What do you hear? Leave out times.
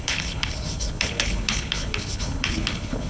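Chalk on a blackboard as an equation is written: an irregular run of over a dozen sharp taps and short scratches.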